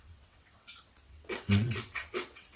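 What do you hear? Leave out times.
Eating at the table: metal chopsticks and a spoon clicking against bowls, with chewing and slurping of rice cake soup.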